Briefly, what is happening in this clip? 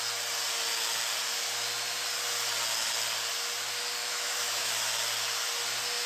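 Electric angle grinder running steadily with a 1500-grit resin diamond polishing pad, dry-polishing a marble floor without water, with a steady whine over the noise of the pad on the stone.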